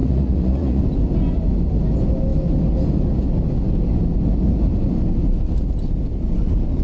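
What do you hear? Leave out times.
Airliner cabin noise as the plane rolls along the runway after landing: a loud, steady low rumble of the engines and the wheels on the runway.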